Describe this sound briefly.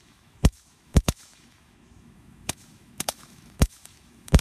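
Red Rhino Junebug ground firework burning and popping off a string of sharp firecracker-like cracks.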